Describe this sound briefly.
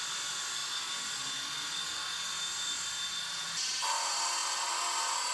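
CK210B small CNC lathe turning a metal bar: a steady high-pitched whine from the spindle and drive, with the hiss of the cutting tool.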